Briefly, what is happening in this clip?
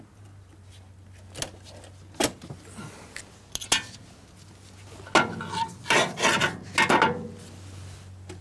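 Scattered metallic clicks, clinks and knocks of hand tools and throttle-linkage parts being worked on a diesel engine.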